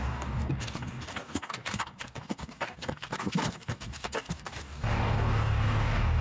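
Irregular knocks and clatter of items being handled and moved about in a small truck's bed. About four and a half seconds in, a louder steady low hum with noise abruptly takes over.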